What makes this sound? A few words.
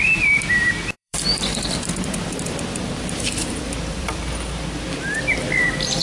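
bird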